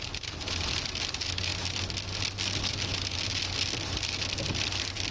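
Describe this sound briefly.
Rain hitting a car's windshield, heard from inside the moving car as a steady hiss with scattered ticks over a low engine and road hum.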